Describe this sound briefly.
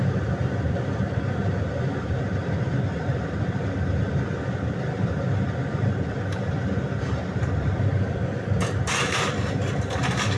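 Steady low rushing of biscuits deep-frying in a pan of oil on a gas stove.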